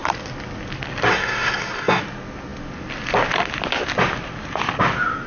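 Scattered clicks and short rustles of something being handled, with three quick clicks at the start, a cluster in the middle, and a brief high tone about four and a half seconds in.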